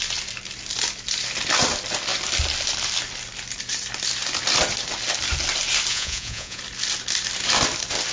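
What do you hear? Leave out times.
Shiny trading-card pack wrappers crinkling as Topps Chrome Soccer packs are opened and the wrappers crumpled by hand.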